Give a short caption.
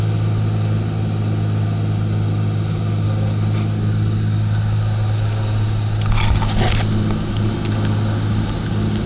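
Small single-engine propeller plane's piston engine and propeller droning steadily in flight.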